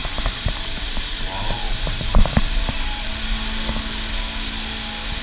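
Strands of a hanging curtain knocking and clacking as a hand pushes through them, with the loudest knock about two and a half seconds in, over a steady hum.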